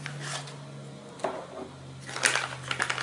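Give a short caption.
Plastic zip bag rustling and crinkling as small yellow plastic gear motors are pulled out of it, with about half a dozen light clicks and knocks as the motors are set down on a hard tabletop. A faint steady low hum sits underneath.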